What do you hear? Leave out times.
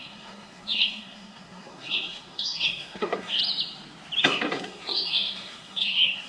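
A bird chirping over and over.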